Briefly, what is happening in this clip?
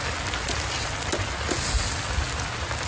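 Lamb chops sizzling over hot charcoal on a small camping grill: a steady hiss with scattered sharp crackles.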